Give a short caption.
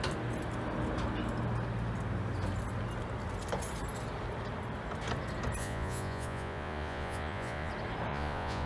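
Diesel locomotive hauling a track-maintenance train slowly past, its engine running with a low steady hum that swells as it draws near, with scattered sharp metallic clicks and clinks from the wheels and wagons.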